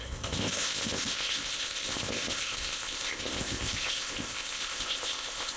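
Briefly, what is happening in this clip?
Sliced onions sizzling in hot oil in a large cooking pot.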